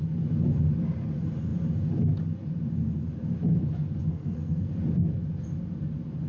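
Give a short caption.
Talgo passenger train rolling along, heard from inside the carriage: a steady low rumble with faint, irregular knocks from the running gear.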